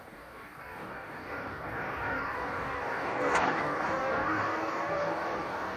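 Small vintage car engine (BMW 3/15 Dixi, a four-cylinder of about 750 cc) running as the car drives closer, growing louder over the first couple of seconds and then steady. A brief sharp noise about three and a half seconds in.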